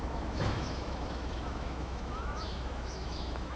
Berlin: Vermessungspunkt Friedel- / Pflügerstraße - Klangvermessung Kreuzkölln ::: 24.05.2011 ::: 10:37